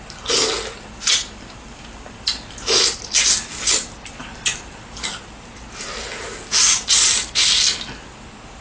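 Wet mouth sounds of someone eating shell-on boiled shrimp dripping with sauce: a string of short slurps and sucks, with a cluster of them about six to eight seconds in.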